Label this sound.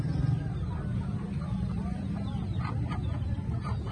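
rooster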